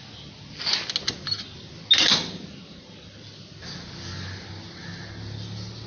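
A metal door's rim lock and bolt worked by hand: a quick run of metallic clicks about half a second in, then one loud clank with a short ring as the door is unlatched and pulled open. After it, a faint steady low hum comes in.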